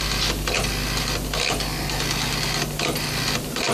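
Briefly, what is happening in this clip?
A desk telephone being dialled, number by number: a series of faint mechanical clicks, with runs of quick ticks between about six louder clicks spaced unevenly.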